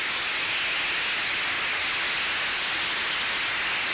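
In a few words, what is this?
applause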